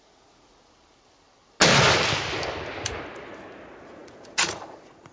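A single shot from a Los-145 bolt-action rifle in .308 Winchester (7.62×51) about two seconds in: a sharp, very loud crack whose echo fades away over about two seconds. Near the end the bolt is worked, giving a short metallic clack.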